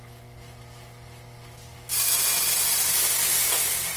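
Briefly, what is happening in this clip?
Electric grain mill motor running with a steady hum under a rattling, grinding noise as malted barley is crushed.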